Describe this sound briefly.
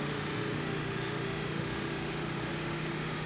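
Motorcycle engine running steadily at cruising speed, with wind and road noise, heard while riding on the bike.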